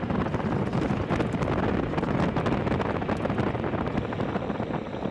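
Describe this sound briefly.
Engineless soapbox cart running fast downhill on asphalt: a loud, steady rolling rumble and rattle from its wheels on the road, mixed with wind buffeting the onboard microphone.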